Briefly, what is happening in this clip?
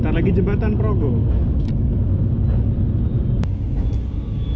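Steady rumble of a moving passenger train heard from inside an executive-class coach: wheels running on the rails and the coach's running noise, with a few short higher sounds over it.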